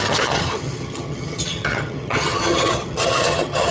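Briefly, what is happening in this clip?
Chef's knife blade scraping minced garlic across a plastic cutting board, with a few sharp taps and knocks of the blade and board between.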